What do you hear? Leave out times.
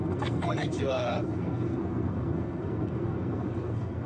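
Steady road and engine rumble inside a moving minivan's cabin. Short snatches of a voice come and go over it.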